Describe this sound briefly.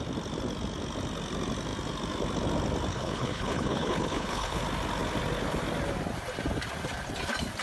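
Kubota M6040SU tractor's diesel engine running steadily under load while pulling a disc plow through dry soil.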